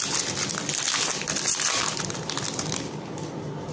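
Iconic Masters booster pack wrapper crinkling and crumpling in the hands as the pack is opened. It is a dense crackle, loudest around the middle, that dies down over the last second.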